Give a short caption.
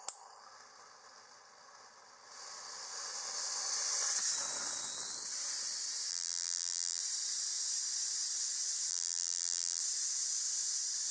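Amateur ethanol and gaseous-oxygen rocket engine on its test stand.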